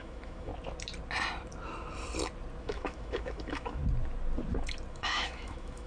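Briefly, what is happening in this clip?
Close-miked mouth sounds of a person eating: chewing and swallowing with small wet clicks and a few short breathy sounds.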